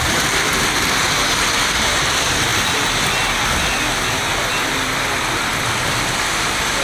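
Lionel model trains running on the layout's metal track, making a steady whirring rush with no distinct beats.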